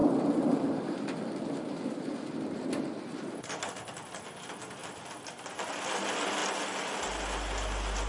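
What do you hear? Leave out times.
A thunderstorm: steady rain with thunder rumbling.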